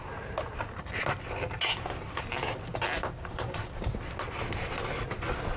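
Hands pressing a strip of adhesive-backed condensation foam into place and peeling off its backing: scattered short rustles, crinkles and light taps.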